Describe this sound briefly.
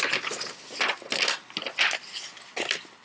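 A sheet of ordinary paper being folded and creased by hand: irregular rustling with sharp crackles as the fold is pressed down.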